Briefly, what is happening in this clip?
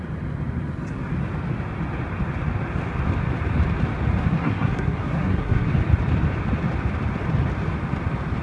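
Steady road noise heard from inside a moving vehicle: a low rumble of engine and tyres.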